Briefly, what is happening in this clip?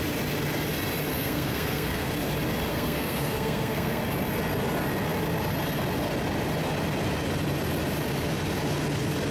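A long freight train of tank cars, boxcars and covered hoppers rolling past at steady speed, its steel wheels clacking over rail joints, with high wheel squeal now and then.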